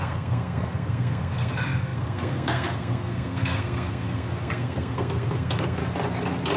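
Steady low hum of a commercial kitchen, with scattered light clinks and scrapes of metal spoons and pans on a gas range.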